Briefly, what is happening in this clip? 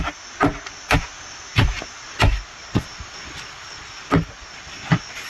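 Dull, rhythmic thuds of a long wooden pole being driven down into loose earth, tamping the soil around a freshly set bamboo post.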